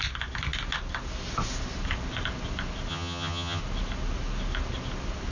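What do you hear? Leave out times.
Typing on an Anne Pro 60% mechanical keyboard with lubed Cherry MX Red linear switches on 62 g springs.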